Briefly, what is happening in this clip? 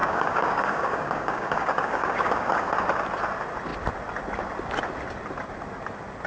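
Gunfire from fighting.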